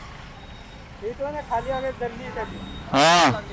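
Steady low rumble of motorcycles and other vehicles in a stopped highway traffic jam, with people talking nearby and one man's voice loud just after three seconds in.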